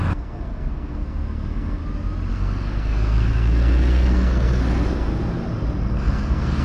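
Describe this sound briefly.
Diesel engines of several large farm tractors running close by, a deep steady hum.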